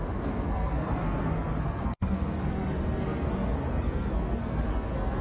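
Steady traffic noise of cars driving along a wide city avenue, briefly cut off for an instant about two seconds in.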